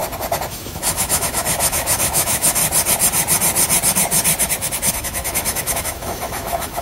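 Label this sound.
pencil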